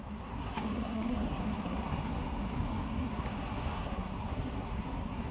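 Steady low rumble with an even hum, like road traffic.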